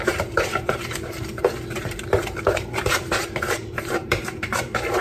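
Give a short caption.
A spoon stirring cornbread batter in a plastic mixing bowl.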